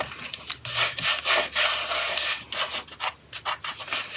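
Hands rubbing over a freshly glued, folded paper pocket to press the glued flaps down: a faint, fast run of dry, scratchy paper-rubbing strokes.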